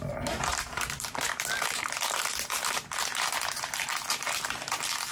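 Plastic wrapper of a Panini Playoff football card fat pack crinkling in a dense run of crackles as it is torn open and handled.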